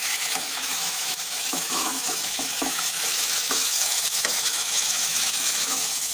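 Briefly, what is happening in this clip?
Meat frying in hot oil with browned onions in an aluminium pot: a steady sizzle. A steel spoon scrapes and knocks against the pot now and then as the meat is stirred.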